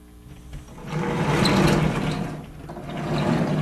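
Sliding chalkboard panels rolling along their tracks as they are moved up and down, in two long pushes, the first about a second in and the second near the end.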